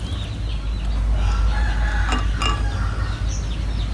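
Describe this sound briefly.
Domestic chickens clucking and calling.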